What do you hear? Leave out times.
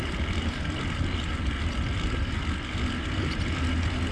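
Wind rumbling on the microphone of a camera riding along on a bicycle.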